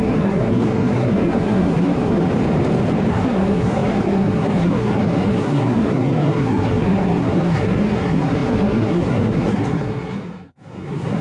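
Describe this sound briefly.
Steady low rush of airliner cabin noise inside a Boeing 777-300ER, the engines and airflow heard through the cabin.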